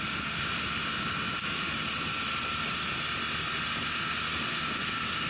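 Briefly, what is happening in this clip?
Motorcycle riding at road speed: the engine runs steadily under a loud, even wind rush.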